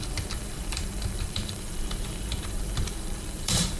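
Computer keyboard being typed on: a run of light, scattered keystrokes as a password is entered, then one much louder key press near the end, the Enter key.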